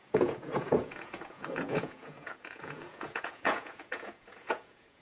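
A folded paperboard chessboard being opened out and pressed flat on a cloth-covered table: soft taps, knocks and rustles of the board, with one sharper knock a little past halfway.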